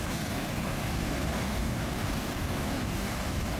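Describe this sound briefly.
Glacier-fed Saskatchewan River cataract.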